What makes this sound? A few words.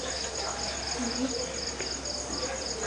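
insect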